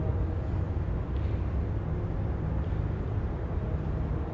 Cine Ópera, Col. San Rafael - Interior Cine Ópera
Grabación realizada al interior de la nave principal del legendario Cine Ópera, actualmente abandonado. El objetivo era registrar ecos de la memoria sonora del lugar, capturar el "silencio" y la resonancia de sonidos del exterior. Se logran escuchar pasos explorando el impresionante lugar, ya vacío de butacas o vestigios de lo que llegó a ser. Al final del track las campanas de la iglesia de San Cosme y Damián se hacen presentes señalando la hora, así como el tronido del cielo anunciando posible lluvia.